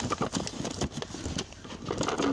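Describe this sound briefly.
Handling noise from a phone held close: irregular clicks, taps and rubbing near the microphone.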